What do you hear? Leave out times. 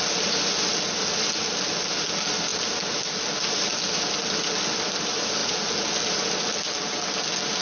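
Wildfire burning through standing conifers: a steady hiss with scattered sharp crackles and pops of burning wood.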